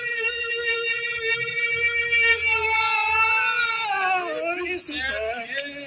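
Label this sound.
singing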